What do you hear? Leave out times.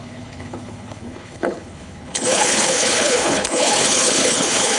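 Car starter motor run on the bench.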